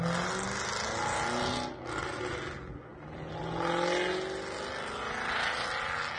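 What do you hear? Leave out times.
1997 Ford Mustang Cobra's 4.6-litre DOHC V8 on an open 2.5-inch exhaust with an x-pipe and no catalytic converters or mufflers, accelerating hard. Its pitch rises in three pulls with short breaks at the gear changes.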